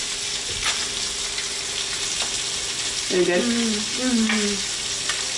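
Steady sizzling hiss of fish frying in a pan, with a few light clicks of forks on a plate. A little past halfway someone gives a short hummed 'mmm' while tasting.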